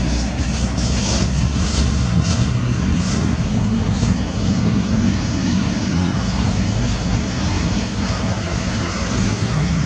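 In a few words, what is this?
vehicle engine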